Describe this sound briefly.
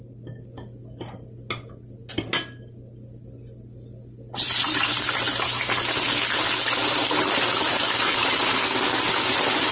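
Raw potato strips going into hot oil in a kadhai.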